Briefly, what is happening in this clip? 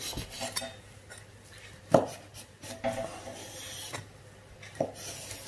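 A knife sawing through the baked crust of a pie on a wooden cutting board: faint, crackly rasping scrapes.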